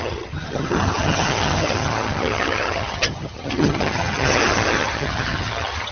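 Sea water swishing and splashing along the hull of a sailboat under sail, with wind on the microphone. A single sharp click about two and a half seconds in.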